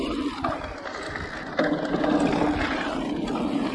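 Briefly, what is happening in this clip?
Riding noise from a Giant Reign E+ electric mountain bike on a dirt flow trail: wind rushing over the camera microphone and tyres rumbling over the ground, with a steady hum from the Yamaha drive motor.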